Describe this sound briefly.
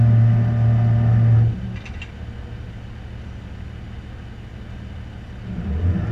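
Tow truck engine stepping up to a steady higher speed in bursts, with a low steady running sound between.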